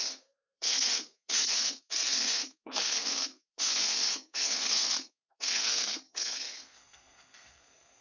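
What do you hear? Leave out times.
Drywall texture hopper gun, run on compressed air at high pressure, spraying a very watery joint-compound mix onto a wall patch.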